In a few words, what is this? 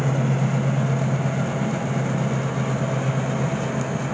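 freight train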